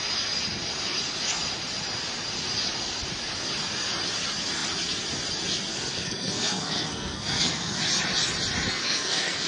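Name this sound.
airplane engine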